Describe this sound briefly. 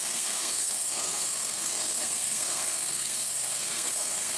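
Oxy-acetylene torch flame burning with a loud, steady hiss as it heats metal in an ingot mold.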